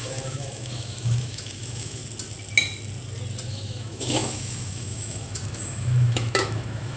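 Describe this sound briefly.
Bean sprouts and dried anchovies sizzling in a hot wok.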